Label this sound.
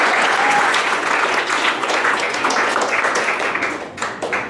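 audience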